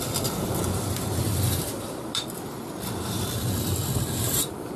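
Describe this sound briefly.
Steel knife blade, a scandi-ground bevel, rubbed back and forth across a wet coarse DMT diamond sharpening plate: a gritty scraping in repeated strokes.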